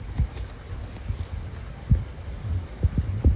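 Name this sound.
insects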